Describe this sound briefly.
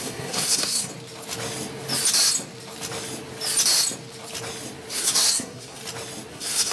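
Automatic pouch packing machine running through its cycle.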